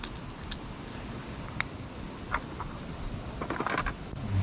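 Light scattered clicks and ticks of small fishing tackle being handled while split shot is sorted out to load a stick float, with a short rustle about three and a half seconds in.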